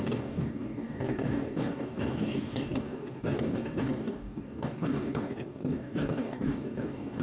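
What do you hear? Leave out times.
Many fireworks and firecrackers going off at once: a dense, irregular crackle of bangs and pops that never lets up.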